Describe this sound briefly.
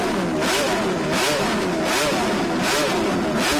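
Honda 247cc six-cylinder racing motorcycle engine being revved on the spot, loud.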